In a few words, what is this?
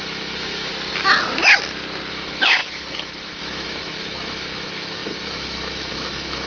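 puppy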